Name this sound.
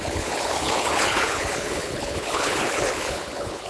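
water waves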